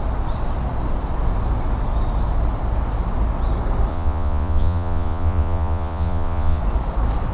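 Steady outdoor background noise with a low rumble, with a few faint high chirps and a couple of sharp clicks around the middle and near the end.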